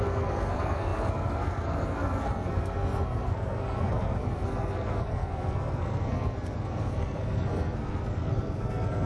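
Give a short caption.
Semi-truck cruising down the highway: a steady low engine and road drone, with a few held tones above it that slowly drift in pitch.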